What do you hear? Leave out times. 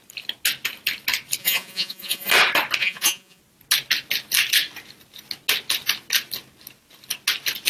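A deck of astrology cards being shuffled by hand: runs of quick, light flicks and clicks of card edges with short pauses between them, and two louder flurries.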